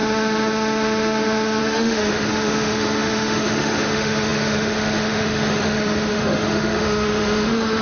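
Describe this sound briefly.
Diesel engines of truck-mounted cranes running at raised revs while hoisting a precast concrete bridge girder.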